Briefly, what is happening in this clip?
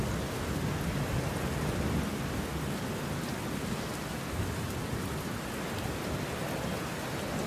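Steady rain falling through a thunderstorm, with thunder rumbling.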